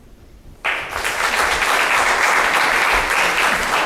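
Audience applauding: dense clapping that starts suddenly about a second in and carries on steadily.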